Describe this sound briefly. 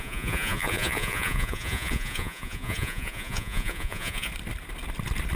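Mountain bike descending a rough dirt trail: a steady rumble of tyres on the ground and wind rushing on the microphone, broken by sharp knocks and rattles of the bike over bumps.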